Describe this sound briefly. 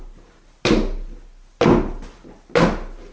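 Footsteps climbing a flight of stairs at a slow, steady pace.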